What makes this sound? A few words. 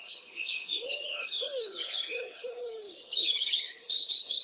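birds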